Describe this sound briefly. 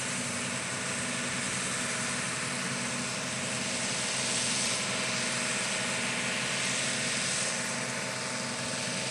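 Deutz-Fahr M35.70 combine harvester running steadily with its unloading auger engaged, a constant engine and machinery drone.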